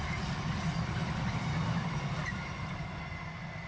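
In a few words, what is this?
freight train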